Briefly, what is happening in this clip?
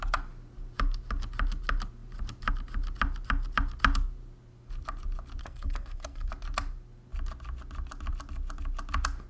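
Skyloong AK84S 75% hot-swap mechanical keyboard with Chocolate Silver switches and stock GK1 PBT keycaps, keys pressed one at a time.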